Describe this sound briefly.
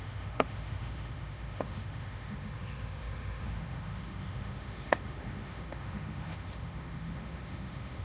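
Cleaver knocking on a wooden cutting board as meat is cut.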